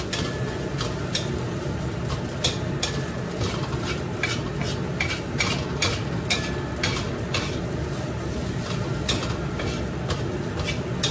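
Fried rice sizzling in a stainless steel wok while a metal spatula stirs it. The spatula scrapes and clacks against the wok sides at irregular moments, about two times a second, over a steady frying hiss.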